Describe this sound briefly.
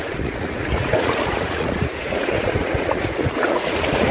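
Small waves washing in over sand at the water's edge, surging and easing in repeated swells.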